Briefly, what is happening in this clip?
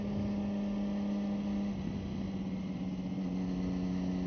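Motorcycle engine heard onboard while riding a wet track.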